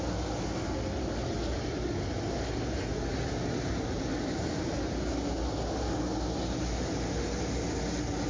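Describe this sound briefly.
A field of dirt late model race cars with V8 engines running hard around a dirt oval. Their engines merge into one steady, continuous drone as the pack circles the track.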